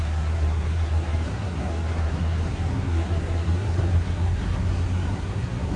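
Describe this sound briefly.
Steady night street ambience: a low rumble under an even hiss.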